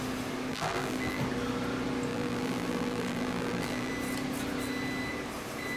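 A steady electrical hum from a running appliance, with one sharp knock about a second in.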